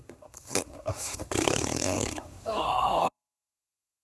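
A man's breathy vocal sounds: a long breath or sigh and a short mumble. The sound then cuts off suddenly into dead silence about three seconds in.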